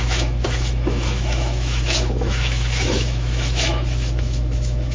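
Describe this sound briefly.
Hands squeezing and kneading a raw ground-meat meatloaf mixture in a pan: soft, irregular squishing with light clicks, over a steady low hum.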